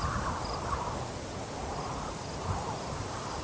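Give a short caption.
Outdoor nature ambience.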